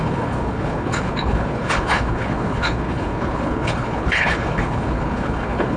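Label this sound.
wooden pieces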